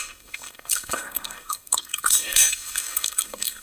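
Chewing gum close to a microphone: wet mouth smacks and a handful of sharp clicks at uneven intervals.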